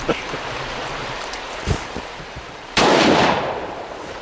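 A single shotgun shot about three seconds in, sharp and loud, dying away over about a second. A fainter, duller thump comes about a second before it.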